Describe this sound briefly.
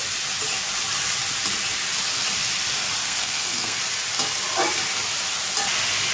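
Diced potatoes and green long bean seeds sizzling steadily in hot oil in a metal kadhai.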